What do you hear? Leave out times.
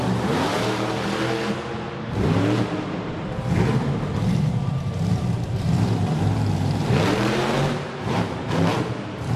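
Ice Cream Man monster truck's engine revving hard over and over, the pitch climbing with each rev.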